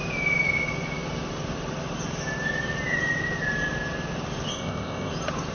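Malabar whistling thrush singing: slow, clear, human-like whistled notes that slide slightly downward. One long note comes near the start and a run of three linked notes follows in the middle, over faint high chirps and a steady low hum.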